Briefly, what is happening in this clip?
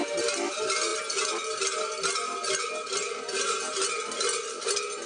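Cowbells worn on the belts of carnival masked figures, clanking continuously with each step as the wearers walk.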